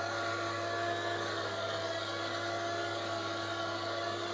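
Tractor-driven chopper mill grinding dry corn stover, running with the tractor's engine: a loud, steady drone with several constant tones.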